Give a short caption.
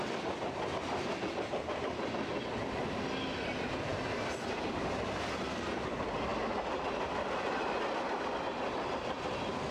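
Freight cars of a manifest train rolling past close by, with the steady rumble and rattle of steel wheels on the rails and a regular clacking over the rail joints.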